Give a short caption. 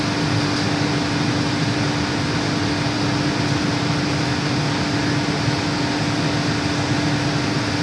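A commercial cold room's 7 HP R22 refrigeration condensing unit running steadily, compressor and fan, freshly charged and pulling the room down toward its 0 °C cut-out.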